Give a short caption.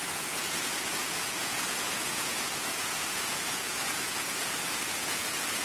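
Waterfall pouring over rock ledges into whitewater: a loud, steady rush of falling water.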